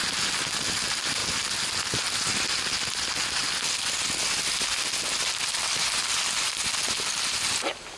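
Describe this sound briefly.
Eggs and chicken offal sizzling on a hot stone slab over an open wood fire: a steady hiss with small pops and crackles.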